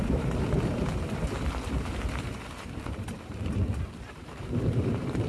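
Loud rolling thunder, a deep rumble that eases off midway and swells again near the end, with rain falling.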